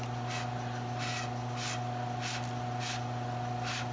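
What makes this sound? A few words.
breath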